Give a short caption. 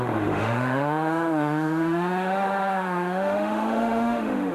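Rally car engine under hard use.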